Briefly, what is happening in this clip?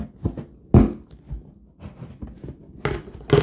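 Packing tape and cardboard of a parcel being cut and torn open: a few sharp snaps and scrapes.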